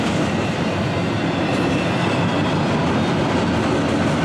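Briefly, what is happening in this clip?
Double-stack intermodal freight train rolling past close by: a steady loud rumble of wheels on the rails with rhythmic clickety-clack, and a faint high wheel squeal now and then.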